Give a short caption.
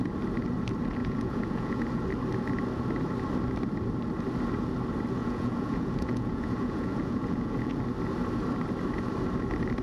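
Steady rushing wind and road noise from riding a road bicycle at speed, with a constant hum running through it.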